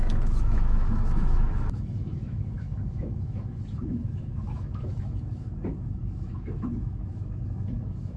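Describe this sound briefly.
Engine running steadily.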